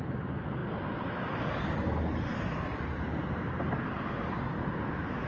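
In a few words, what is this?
traffic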